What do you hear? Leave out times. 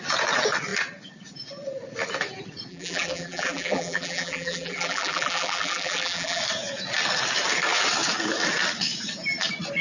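Plastic toy dump truck handled on gritty dirt: its tipper bed and parts clicking and rattling, with scraping of plastic and wheels over sand and gravel, in many separate clicks and short scrapes.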